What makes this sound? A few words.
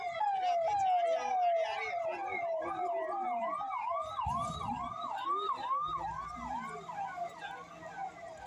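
siren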